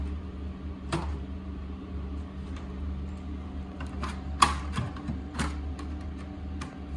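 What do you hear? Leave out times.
Double seaming pliers worked along a standing seam in coated sheet metal: scattered metallic clicks and clacks as the jaws close and the sheets shift.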